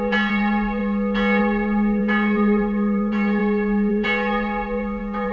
hupperdange, church, bells
A second recording of the church bells. This time the full set calling for mass.
Hupperdange, Kirche, Glocken
Eine zweite Aufnahme der Kirchenglocken. Dieses Mal alle Glocken, die zur Messe rufen.
Hupperdange, église, cloches
Un deuxième enregistrement des cloches de l’église. Cette fois le carillon complet qui invite pour la messe
Project - Klangraum Our - topographic field recordings, sound objects and social ambiences